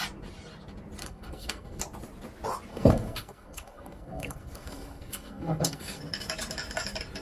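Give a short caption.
Close-miked eating sounds: a small fruit jelly being sucked and chewed.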